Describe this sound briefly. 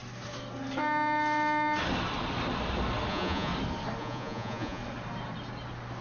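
Osaka Metro 200 series New Tram car standing at a station over a steady low hum.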